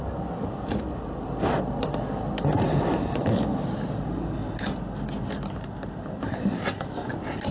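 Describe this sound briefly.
Handling noise.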